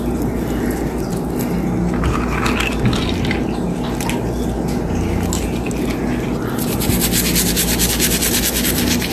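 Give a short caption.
A small toothbrush scrubbing a silver charm bracelet in a bowl of soapy baking-soda water: quick scratchy bristle strokes in spells.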